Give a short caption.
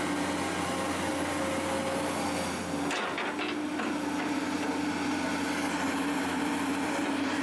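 Komatsu PC200 hydraulic excavator's diesel engine running steadily under load as the arm digs and dumps garbage.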